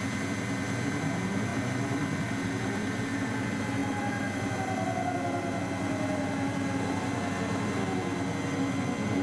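ProLight benchtop CNC milling machine cutting machinable wax: the spindle motor runs steadily while the end mill chips through the wax. Whining motor tones glide down in pitch partway through as the table moves.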